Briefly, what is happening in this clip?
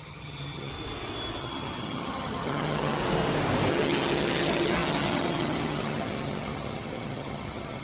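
An airplane flying over.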